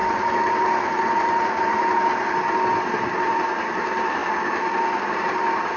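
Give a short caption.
Electric stand mixer running at a steady speed, its whisk beating a thick creamy mixture in a stainless steel bowl: a steady motor whine.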